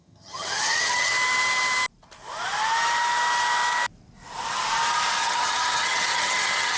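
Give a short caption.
SALONIA folding hair dryers (Glossy Care, Speedy Ion and Smooth Shine) being switched on one after another.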